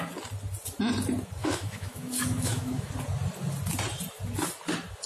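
Close-up eating sounds of a person chewing a napa cabbage pancake: irregular wet mouth clicks and smacks, one louder about half a second in and a sharp one near the end.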